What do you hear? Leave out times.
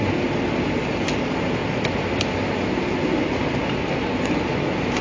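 Steady background hum and hiss, like a fan or ventilation running, with a few faint high clicks scattered through.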